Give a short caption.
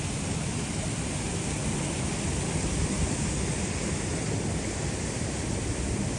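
Steady city street ambience.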